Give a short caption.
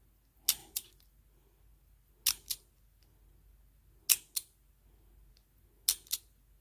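American Lock dial combination padlock being worked through combinations.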